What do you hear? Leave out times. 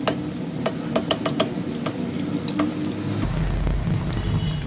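Batter-coated bread pakoda deep-frying in hot oil.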